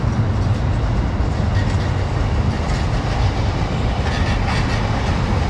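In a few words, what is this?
train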